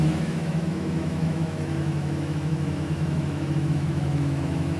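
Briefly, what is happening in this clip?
Handheld electric palm sander running on a wooden kayak hull.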